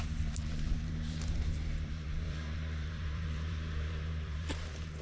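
Steady low hum of an engine running in the distance, with a few faint clicks.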